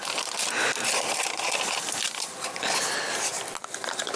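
Handling of camp cooking gear and food-pouch packaging as the stove is shut off after boiling water: irregular crinkling and clicking, with one sharp click near the end.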